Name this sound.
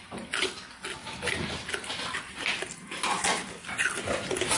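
chewing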